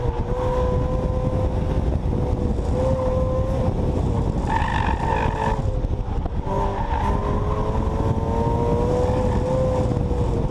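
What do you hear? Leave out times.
Subaru BRZ's 2.0-litre flat-four engine revving up and down as it is driven hard around an autocross course.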